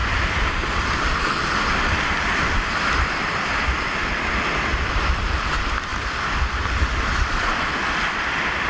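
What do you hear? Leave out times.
Whitewater rapids rushing loudly and steadily around a kayak, heard up close from the paddler's position.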